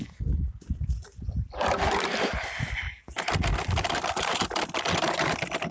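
A Kettcar (children's pedal go-kart) rattling and clicking fast and continuously as it is pedalled over bumpy grass and dirt, from about three seconds in. Before that come low thuds and a brief rush of noise.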